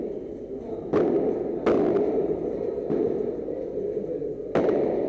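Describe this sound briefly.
Padel ball hit back and forth with padel rackets in a rally: five sharp pops.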